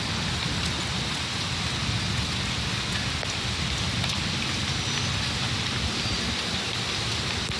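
Steady rain falling during a thunderstorm, an even hiss, with two sharp ticks about four seconds apart, one near the middle and one near the end.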